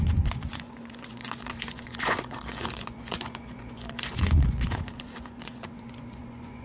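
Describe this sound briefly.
Foil trading-card pack wrapper being torn open and crinkled by hand: irregular crackling and rustling throughout.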